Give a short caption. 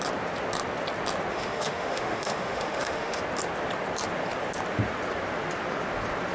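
Close-miked chewing of raw long bean.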